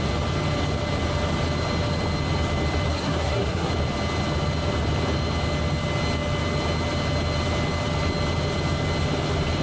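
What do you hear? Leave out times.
NH90 helicopter cabin noise with the door open: a steady drone with several steady whines from the turbines and rotor.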